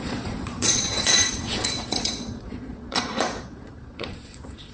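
Metal clinks as a steel freewheel tool is fitted onto a newly threaded bicycle freewheel on the rear hub: a handful of sharp clinks, the loudest about a second in, then a few more before it goes quiet.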